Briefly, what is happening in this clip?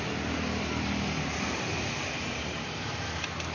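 Street traffic noise.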